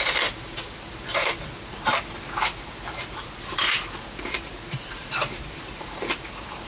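Crisp crunching bites and chewing of raw vegetables held close to the mouth, about seven sharp crunches at uneven intervals.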